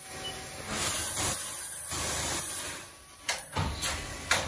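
Haas UMC-1000SS five-axis machining center at work inside its enclosure: a loud hiss of spray starts about a second in as the spindle head moves down with coolant running, then several sharp clicks and knocks come in the last second and a half.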